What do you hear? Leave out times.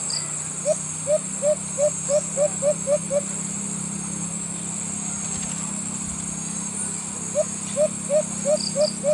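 White-eared brown dove calling.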